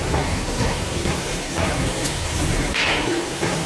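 Sharp impacts of 3 lb combat robots hitting each other: three strikes, one at the start, one just before two seconds in, and the loudest about three seconds in, over a steady low hum.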